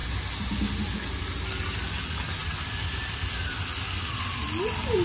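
Steady hiss and low rumble of an outdoor propane burner heating a pot of frying grease, with battered morel mushrooms frying in it.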